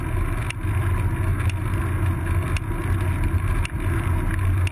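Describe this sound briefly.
Loud, steady rumble of wind and road vibration picked up by a seat-post-mounted GoPro Hero 2 on a moving bicycle, with faint ticks now and then.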